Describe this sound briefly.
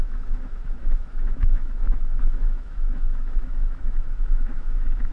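Mountain bike riding a dirt single-track, heard from a camera on the bike: steady wind noise on the microphone and rolling noise, with scattered clicks and rattles from bumps in the trail.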